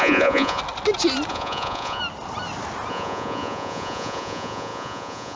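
A few loud honking calls that glide up and down in pitch, then faint short high chirps repeating two or three times a second, fading.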